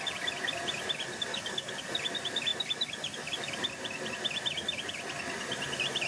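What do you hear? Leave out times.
Cordless drill driving a bi-metal hole saw up into the underside of a cabinet. After a few light clicks and a brief blip of the trigger, it cuts in three stop-start runs, the last one long, with the saw teeth chattering as they bite.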